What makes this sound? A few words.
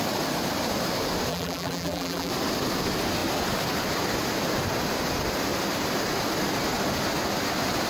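waterfall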